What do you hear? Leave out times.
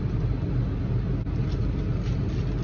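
Steady low hum inside a parked car's cabin, with a few light crinkles and clicks from a candy wrapper being handled.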